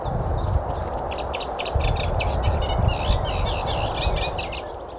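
Reed warbler singing a fast, chattering run of short repeated notes that stops about a second before the end, over a low rumble.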